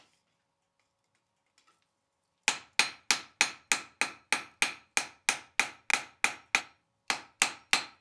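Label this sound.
hammer on anvil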